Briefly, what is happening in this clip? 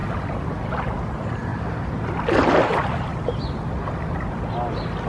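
Small waves lapping on a lake shore over a steady low rumble.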